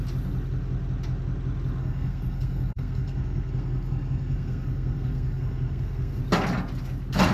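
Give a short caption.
Bobcat skid-steer loader's engine running steadily as the machine tips forward.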